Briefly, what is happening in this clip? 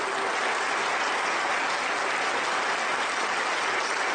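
A congregation applauding, a steady, unbroken clapping.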